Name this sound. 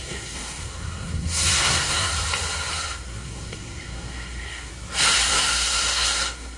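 blowing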